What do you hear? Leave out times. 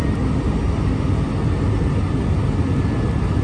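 Steady low rumble of an Airbus A319-100's engines and airflow, heard inside the cabin from a window seat over the wing during descent on approach.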